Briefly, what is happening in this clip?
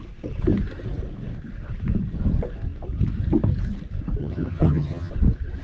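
Small waves lapping and slapping against the hull of a drifting boat, with light wind on the microphone.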